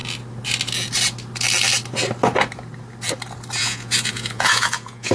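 Clear plastic display case being handled and pried open: scraping and rubbing of plastic with a few sharp clicks, the loudest about two and a half seconds in.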